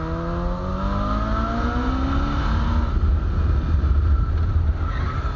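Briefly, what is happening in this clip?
Motorcycle engine accelerating hard on the open road, its pitch climbing through each gear and dropping at every shift, over a heavy wind rumble on the microphone.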